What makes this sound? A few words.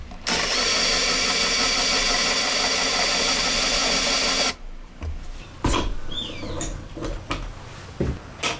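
router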